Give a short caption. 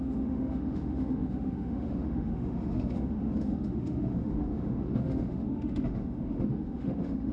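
Inside the cabin of a diesel express train running along the line: a steady rumble of engine and wheels on rail, with scattered light clicks from the track.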